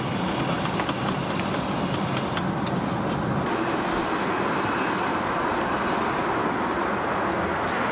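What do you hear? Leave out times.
Steady cabin noise of an Airbus A380 airliner in flight, the constant rush of engines and air flow.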